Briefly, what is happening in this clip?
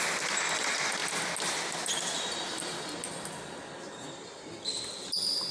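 Crowd noise in a sports hall dying away after a point.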